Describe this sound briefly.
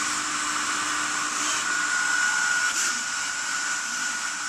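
Mini RC hovercraft's small brushless motors (Mamba 1105 5500kv) spinning 2-inch Gemfan propellers at a steady speed: a high, steady whine over a fan-like rush of air.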